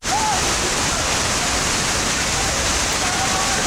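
A forest stream rushing, a steady, even wash of water noise that cuts in abruptly just after the start.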